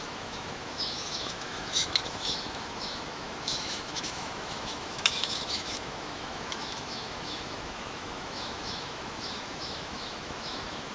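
Handling noise from fingers turning an Eaglemoss die-cast starship model: small clicks, taps and rubs of skin and fingernails on its metal and plastic hull. The sharpest click comes about five seconds in, and fainter ticks follow.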